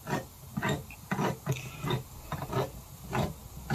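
Rhythmic scraping and clicking of kitchen utensil work, about two short strokes a second.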